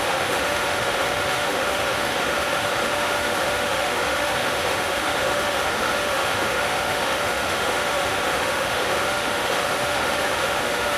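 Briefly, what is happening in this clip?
16mm film projector running: a steady mechanical hum and hiss with a slow, even pulse.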